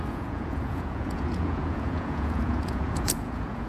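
Motorcycle helmet chin-strap ratchet buckle being fastened, giving a sharp snapping click about three seconds in, with a few fainter clicks before it, over steady outdoor background noise.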